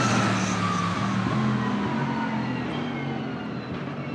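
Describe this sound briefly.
Aston Martin Vantage GT3 race cars' twin-turbo V8s at speed on a wet track. One approaches with its note holding steady.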